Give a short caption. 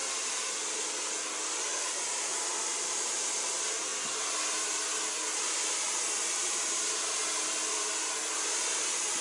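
Handheld hair dryer switching on abruptly and running steadily while it blows through a man's hair: a loud, even rush of air with a steady motor hum in it.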